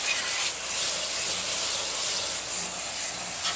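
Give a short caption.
A pressurised water jet from a copper-tube nozzle hissing steadily as it is sprayed into the fins of an aircon outdoor unit's condenser coil during cleaning.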